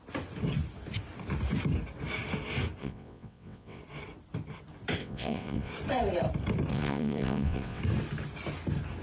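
Someone moving about under a model railway baseboard: scattered knocks and bumps with rustling, and a few faint muttered words about two-thirds of the way through.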